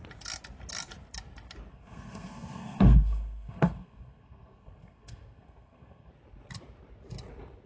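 Olympus Pen EE-3 film camera being handled: small mechanical clicks from its controls, a loud thump about two and a half seconds in, then a sharp click just after and a few faint clicks.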